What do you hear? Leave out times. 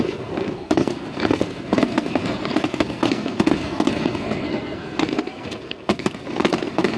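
Aerial fireworks display: a fast, irregular run of shell bursts and crackling.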